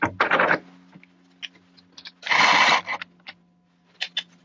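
A machine vise being loosened and a steel shaft lifted out of its jaws: a cluster of metal clicks and clunks, scattered light ticks, and a scrape of steel sliding out of the jaws about two and a half seconds in, over a faint low steady hum.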